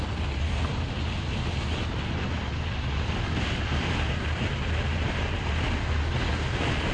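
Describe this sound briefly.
A car driving along, heard as steady wind buffeting the microphone over a constant low rumble of road and engine noise.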